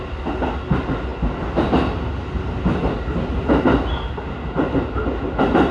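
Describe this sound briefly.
Ome Line electric train running, heard from its front car.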